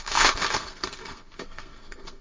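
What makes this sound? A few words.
foil wrapper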